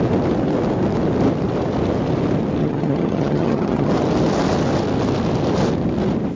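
Hurricane Irene's storm wind buffeting the camera microphone: a loud, steady rumble, with a hiss that swells about three and a half seconds in and fades about two seconds later.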